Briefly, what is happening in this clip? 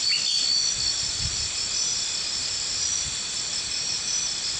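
Insects singing.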